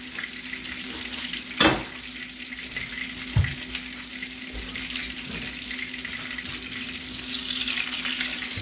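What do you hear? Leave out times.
Coconut-crusted fish fillets frying in oil in a skillet, a steady sizzle.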